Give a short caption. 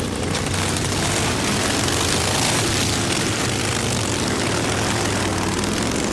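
A group of motorcycle engines running together in a loud, steady rumble as a pack of bikes rides along.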